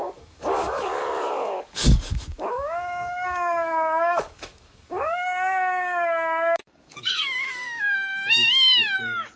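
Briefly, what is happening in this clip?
Cats yowling in long, drawn-out meows: a grey kitten gives four calls, the first two rough and hissy.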